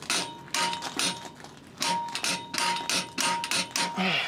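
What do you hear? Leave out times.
Rapid metal clicks and knocks from a heavy-duty adjustable torque wrench being worked on a semi-truck lug nut.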